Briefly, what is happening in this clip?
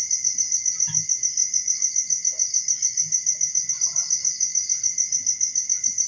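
A cricket chirping steadily, a high trill pulsing rapidly and evenly, with a few faint scratches of a marker on a whiteboard.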